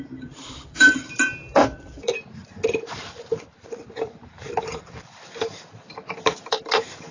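Metal clinking, tapping and rattling as the motor and pump assembly of a cut-open refrigerator compressor is worked loose with pliers and gloved hands inside its steel shell. The sharpest knock comes just under one and a half seconds in, followed by a run of lighter clicks and small rattles.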